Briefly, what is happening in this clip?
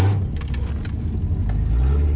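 Off-road vehicle engine running hard on sand, its revs climbing and dropping several times.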